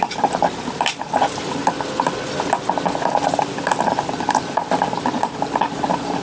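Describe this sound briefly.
A small metal hand tool snipping, prying and scraping at the old copper windings of a ceiling fan motor's stator as the wire is cut out, giving many irregular clicks and ticks.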